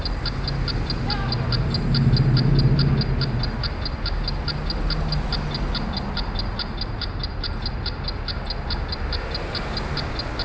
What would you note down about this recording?
Shop of watches, urban traffic.